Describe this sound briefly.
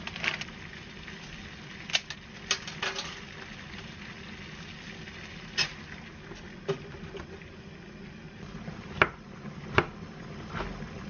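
Chef's knife slicing shiitake mushrooms and halving cherry tomatoes on a wooden cutting board.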